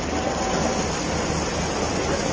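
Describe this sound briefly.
Small icy pellets falling thickly on a concrete rooftop, a steady dense hiss of countless tiny hits that does not let up.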